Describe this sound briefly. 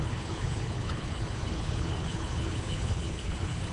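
Trane packaged HVAC unit running, a steady loud rush of air and low hum from the open filter compartment.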